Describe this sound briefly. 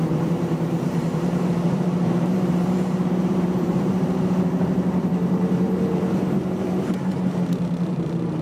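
Nissan 180SX kouki's turbocharged SR20DET four-cylinder under hard track driving, heard from inside the cabin.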